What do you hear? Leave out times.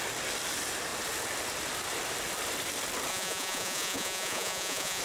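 Bacon sizzling in a frying pan on a camping gas stove.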